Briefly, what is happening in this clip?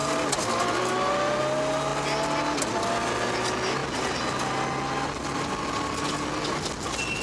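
Mitsubishi Lancer Evo VII rally car's turbocharged four-cylinder engine, heard from inside the cabin under hard acceleration on a stage. Its pitch climbs steadily and drops back several times, with scattered sharp clicks over the engine.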